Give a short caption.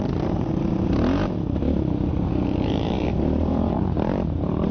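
The 686 cc single-cylinder four-stroke engine of a Yamaha Raptor 700R sport ATV is being ridden hard, its revs rising and falling continually as the rider works the throttle. Short clatters and knocks are heard throughout.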